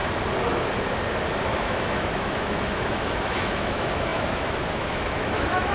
Put recorder on the window sill at 8.30 in the morning. Everyday Bologna side street sounds.